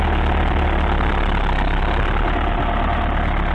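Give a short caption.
The 1961 Massey Ferguson 65's 3.3-litre four-cylinder diesel engine runs loud and steady under load, pulling a Ransomes three-furrow reversible plough through the ground.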